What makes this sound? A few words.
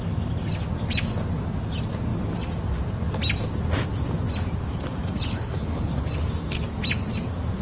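bird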